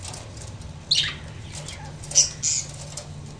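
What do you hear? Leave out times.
Budgerigars chirping.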